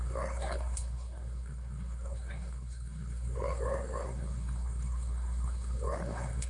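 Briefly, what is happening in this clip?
A lock pick and tension wrench working an ABUS 72/40 padlock: scattered small metallic clicks.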